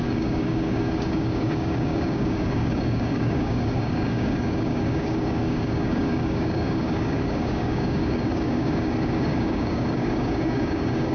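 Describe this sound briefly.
Steady cabin noise of a Boeing 737-800 climbing after take-off: the drone of its CFM56-7B turbofan engines and the rush of air past the fuselage, with a low hum of a couple of held tones.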